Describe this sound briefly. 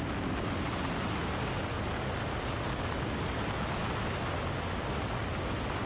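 Steady rush of wind and engine-and-propeller drone from a light airplane in flight on approach, picked up by a camera mounted on the outside of the aircraft, so the wind on the microphone is heavy and dominates the low end.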